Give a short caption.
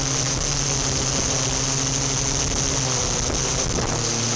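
Quadcopter drone's electric motors and propellers running loudly and steadily, heard from the drone's own microphone: a low hum with a high whine over it and some wind buffeting.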